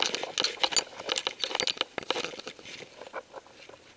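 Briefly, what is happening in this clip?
Irregular rustling, scuffing and clicking from a dog-worn camera rubbing against the dog's fur as the dog moves about.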